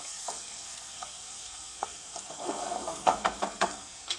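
A pan of bacon, onion, pepper, garlic and tomato sizzling with a steady hiss. A quick run of clinks and scrapes about three seconds in as the food is stirred against the pan.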